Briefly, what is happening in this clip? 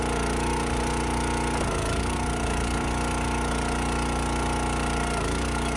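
Countyline 25-ton log splitter's small gas engine running steadily, with its pitch shifting a few times as the hydraulic ram works, while logs crack and split on the wedge.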